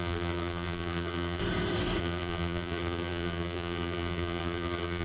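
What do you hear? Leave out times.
A steady mechanical hum with one constant tone, unchanging in level.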